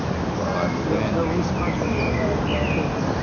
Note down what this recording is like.
Jardim da estrela ambience, brids, people